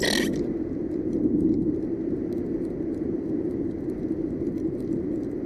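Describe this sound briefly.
Steady riding noise from a Yamaha NMAX scooter on a wet road, heard through a camera mounted on the scooter.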